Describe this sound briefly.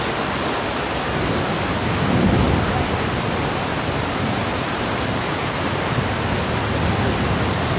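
Steady rain falling on a wet road, an even hiss.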